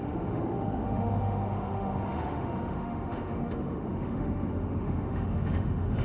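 Car driving on a dirt road, heard from inside the cabin: a steady engine hum with tyre and road noise, and a few brief clicks or knocks midway and near the end.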